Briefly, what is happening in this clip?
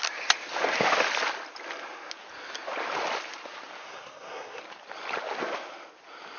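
Small boat being rowed.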